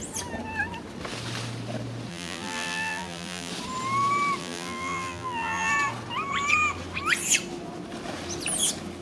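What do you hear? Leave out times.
A baby macaque crying for its mother: a string of short, arching, high-pitched cries.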